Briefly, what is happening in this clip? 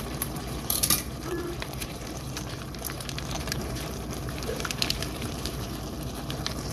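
Skillet of cheeseburger macaroni and ground meat simmering on the stove: a steady faint sizzle with frequent small pops and crackles.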